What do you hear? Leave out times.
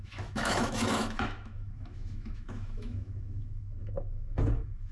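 Kitchen handling sounds of pots and utensils.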